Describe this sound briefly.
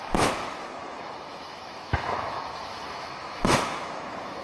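Aerial fireworks shells bursting.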